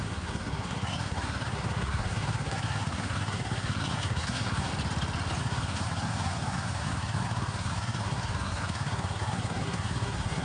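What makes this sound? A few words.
lawn mower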